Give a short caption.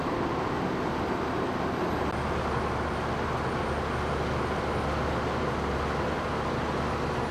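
Shantui crawler bulldozer's diesel engine running steadily under load as the dozer pushes a pile of wet earth.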